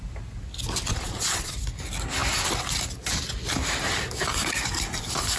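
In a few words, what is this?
trading cards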